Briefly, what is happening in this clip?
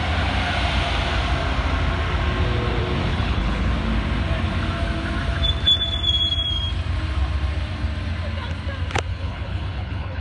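Amtrak passenger train arriving behind a GE P42DC diesel locomotive.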